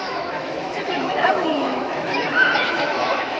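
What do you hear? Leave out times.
Background chatter of several people's voices overlapping, with no clear words.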